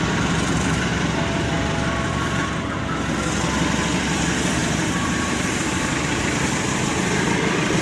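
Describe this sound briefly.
CC 203 diesel-electric locomotive pulling an express train away from the station under power.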